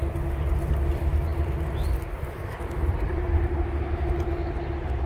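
Steady low rumble with a droning hum, typical of a vehicle engine running, and a couple of short, high rising chirps.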